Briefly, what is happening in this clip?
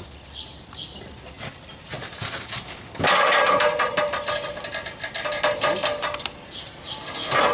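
A heavy 130 lb boat battery in its plastic case sliding and knocking down an aluminium extension ladder, the ladder ringing with a metallic tone at each contact.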